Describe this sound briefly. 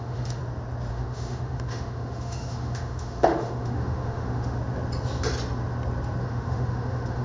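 Dishes and metal utensils clinking and knocking now and then over a steady low hum.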